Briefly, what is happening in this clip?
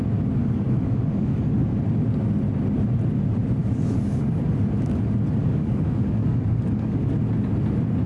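Steady low roar inside the cabin of an Airbus A350-900 on final approach, from its Rolls-Royce Trent XWB engines and the airflow past the fuselage, with a faint steady hum.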